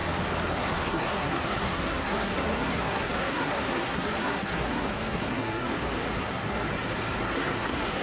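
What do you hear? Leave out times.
Coach bus engines idling, a steady low rumble with an even noise over it.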